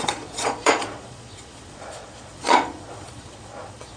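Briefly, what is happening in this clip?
Aluminum sump cover clinking and knocking against a Tecumseh 6 hp OHV engine's crankcase as it is worked over the crankshaft and lined up: a series of irregular, sharp metal clinks.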